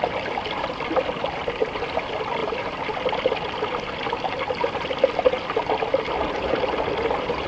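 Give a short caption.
Water pouring in a thin stream from a pipe spout and splashing onto rocks into a shallow stream: a steady splashing and trickling.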